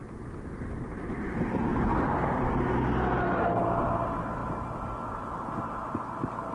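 A motor vehicle passes close by on the road, its engine and tyre noise swelling to a peak about two and a half seconds in and then fading. Steady wind noise on the microphone of the moving bicycle runs underneath.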